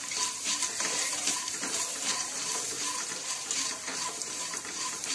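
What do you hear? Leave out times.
A spatula stirring and scraping pre-fried potato cubes, paneer pieces and peanuts around an oiled kadhai, with a light sizzle of the oil.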